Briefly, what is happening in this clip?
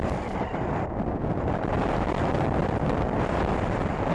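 Strong wind buffeting the microphone.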